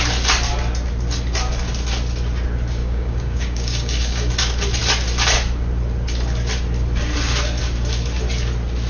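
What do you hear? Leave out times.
Foil wrappers of Panini Donruss Optic basketball card packs being torn open and crinkled by hand, with the cards handled and flicked through.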